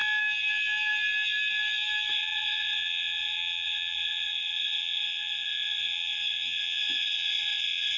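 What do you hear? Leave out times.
Home fire alarm system in alarm: its horns and sounders running steadily together.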